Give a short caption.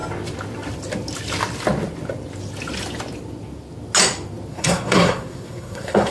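Metal kitchen pieces being washed by hand in a plastic bowl of soapy water: soft sloshing and scrubbing, broken by scattered sharp clinks as metal knocks against metal.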